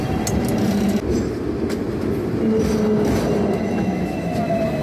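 Hong Kong double-decker tram running along its street tracks: a steady rumble of steel wheels on rail, with faint thin wheel-squeal tones now and then and a few light clicks.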